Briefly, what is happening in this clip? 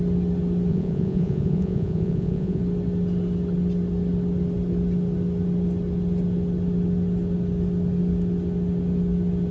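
Jet airliner engines heard from inside the cabin: a steady hum with two held tones while the plane taxis.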